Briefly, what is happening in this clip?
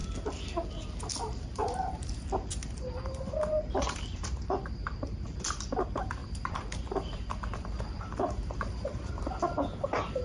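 Roosters calling in short notes as they feed, over a run of sharp taps from beaks pecking grain off the concrete.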